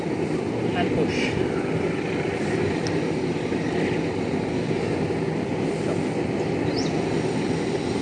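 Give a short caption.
Steady, low outdoor background noise with a few faint, short, high chirps.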